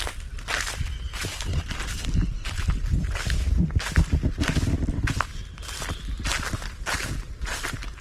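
Footsteps crunching through the dry straw and stubble of a harvested field, about two steps a second, with a low rumble underneath that is strongest around the middle.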